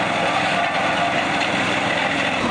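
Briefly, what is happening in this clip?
Engine of a small ride-on tandem road roller running steadily as it compacts a fresh asphalt patch.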